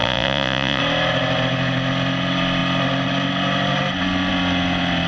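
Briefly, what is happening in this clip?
Motorcycle engine heard from the rear of the moving bike.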